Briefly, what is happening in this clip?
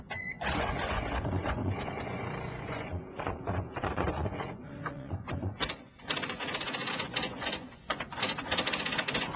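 Clattering machinery and typing on a keyboard: dense mechanical noise full of rapid clicks.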